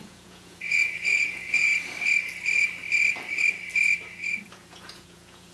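A high, steady chirping trill that pulses about twice a second. It starts suddenly about half a second in and cuts off abruptly nearly four seconds later.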